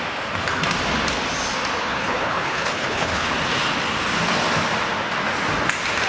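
Ice hockey play along the boards: steady arena noise of skates and crowd, with a few sharp knocks of sticks, puck and bodies hitting the boards, the loudest at the start and at the end.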